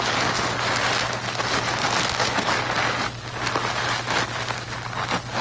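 Soapy mesh bath pouf being squeezed and kneaded by hand in a tub of foamy water: wet squishing of lather with many small crackles, ebbing briefly and swelling again.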